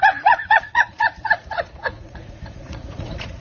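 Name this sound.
laughter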